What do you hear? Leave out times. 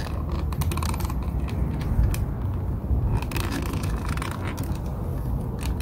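Small irregular scrapes and clicks of hard plastic rubbing as a toy battle axe is pushed and twisted into an action figure's hand.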